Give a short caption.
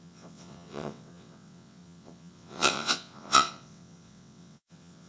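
Metal cookware clanking.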